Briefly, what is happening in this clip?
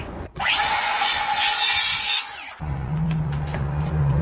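Construction tool work on a door frame.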